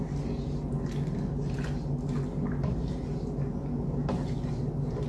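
Wooden spoon stirring rice in a saucepan of simmering water: faint swishing with scattered light taps against the pot, over a low steady hum.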